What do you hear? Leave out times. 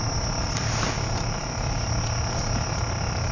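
Riverside ambience: a steady high insect drone over a low rumble.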